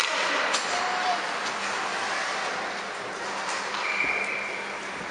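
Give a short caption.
Ice hockey play in an indoor rink: scattered sharp knocks of sticks and puck and pucks striking the boards.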